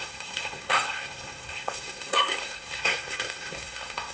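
Chopped onions sizzling in hot oil in a kadhai as they are added, with several sharp clinks of a steel spoon scraping them off a steel plate against the pan.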